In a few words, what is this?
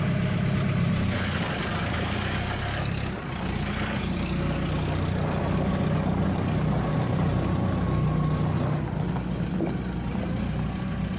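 tractor engine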